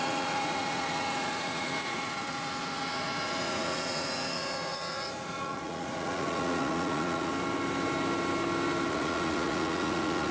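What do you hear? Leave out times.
Spindle shaper with a glue joint cutter starting up.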